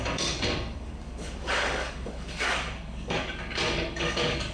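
Flat metal rotisserie brackets being slid into slots on a flat-pack metal fire pit: a series of short metal scrapes and clanks, about six in all.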